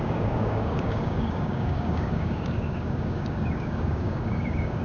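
Steady low outdoor rumble, with a few faint clicks and some short high chirps near the end.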